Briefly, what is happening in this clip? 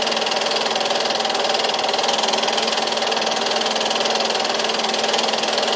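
8mm film projector running: a steady mechanical whir of the motor and film transport.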